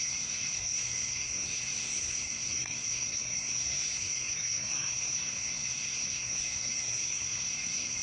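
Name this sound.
insects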